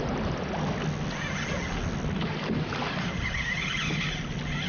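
Water lapping against a fishing kayak's hull with wind on the microphone, over a steady low hum. A single knock a little under three seconds in.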